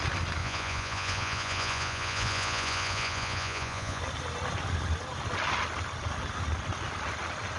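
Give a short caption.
Vehicle engine running steadily while driving, with road and wind noise.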